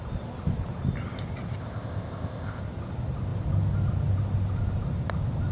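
A single sharp click about four and a half seconds in: a putter striking a golf ball on the green. Behind it, steady high-pitched insect chirring, and a low rumble that comes up about three and a half seconds in.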